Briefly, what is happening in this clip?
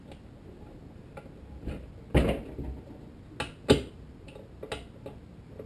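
Scattered metal clicks and knocks, a few with a short ring, as a Tecumseh HSK70 engine's crankshaft is handled and fitted into its crankcase.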